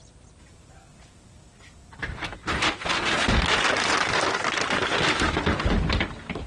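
A loud, crackling clatter of scuffling and falling debris as a box is tipped over a person's head and he is wrestled at a doorway. It starts about two seconds in and dies away near the end.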